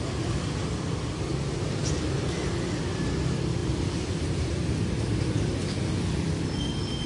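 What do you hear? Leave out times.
Street traffic: a steady low rumble of motorcycle and car engines passing on the road.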